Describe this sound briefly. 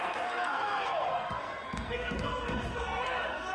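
A basketball bouncing on a hardwood gym floor during play, mixed with the voices of players and spectators, all echoing in a large gymnasium.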